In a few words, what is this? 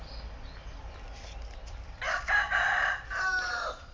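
rooster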